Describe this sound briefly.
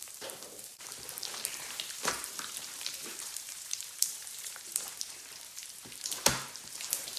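Pop Rocks candy crackling and popping on clear glue slime: a dense fizzing crackle of many tiny sharp pops, with a few louder snaps.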